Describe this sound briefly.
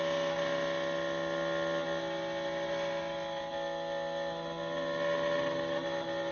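Xhorse Condor XC-Mini Plus automatic key cutting machine cutting a Honda key by code.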